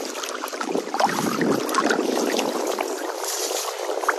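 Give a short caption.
Water lapping and sloshing around people wading chest-deep in a river mouth, with small splashes and drips scattered through it.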